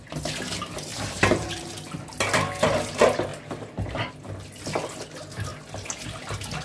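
Water running, with a few light knocks and clinks over it. It starts about half a second in.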